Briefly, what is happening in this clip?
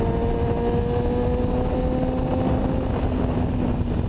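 Inline-four engine of a 1992 Honda CBR250RR with a Musarri aftermarket exhaust, under way.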